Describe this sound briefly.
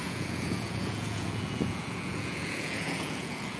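Road traffic noise from the street beside the river.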